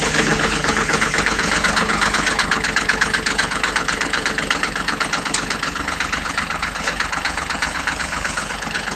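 Small diesel tractor engine idling just after a warm start, with a steady, even diesel clatter. The level eases down a little as the engine settles into its idle.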